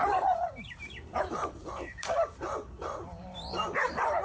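A dog barking and yipping in a string of short, excited barks, loudest about four seconds in, while it is played with. A single sharp click about two seconds in.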